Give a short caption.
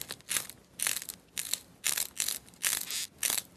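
Slime handling sounds.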